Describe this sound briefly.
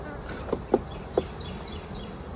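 Honeybees buzzing steadily around an open hive.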